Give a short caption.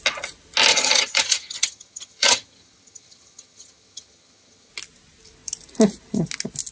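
Metal necklace chain clicking and jingling in the fingers as it is untangled from its tag.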